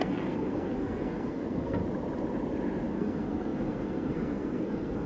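Wind buffeting the microphone, a steady rumbling rush, with a couple of light knocks.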